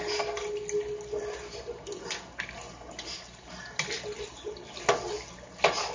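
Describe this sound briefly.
A wooden spoon stirring and tossing sticky, cheesy spaghetti in a cooking pot: irregular wet squishing with sharp clicks of the spoon against the pot, over a faint steady hum.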